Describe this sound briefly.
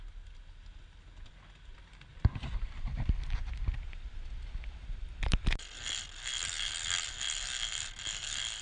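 Large big-game trolling reel being wound in by hand, its gears and clicker ratcheting in quick repeated clicks.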